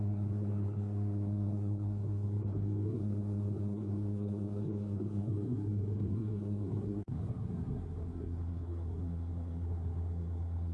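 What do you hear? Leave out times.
Cabin drone of a Bombardier Dash 8 Q400 turboprop at takeoff power during the takeoff roll and climb-out.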